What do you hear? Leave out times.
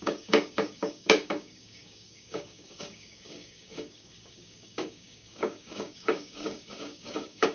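Kitchen knife chopping onion on a cutting board.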